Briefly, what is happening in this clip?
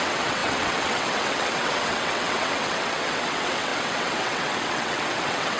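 Fast mountain river rushing over rocks in whitewater rapids: a loud, steady, unbroken rush of water.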